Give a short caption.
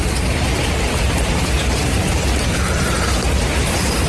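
Steady patter of falling wet snow, sounding like light rain.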